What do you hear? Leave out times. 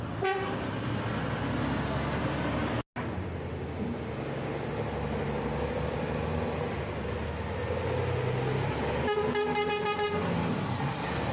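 Articulated lorries passing close by, their diesel engines and tyres making a steady road noise.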